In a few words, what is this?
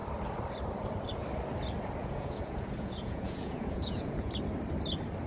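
bird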